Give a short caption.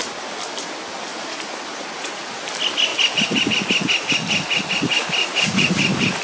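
Steady outdoor hiss.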